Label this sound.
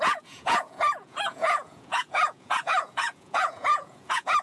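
dog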